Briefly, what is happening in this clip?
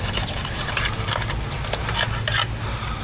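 Light clicks and clinks of hand tools being handled, a spark plug socket and extension set down.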